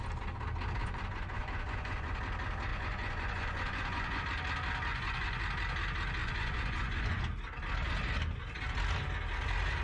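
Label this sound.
diesel engine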